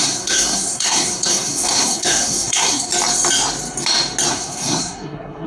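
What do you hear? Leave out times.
Steel spoon stirring and scraping whole black gram dry-roasting in a metal kadai.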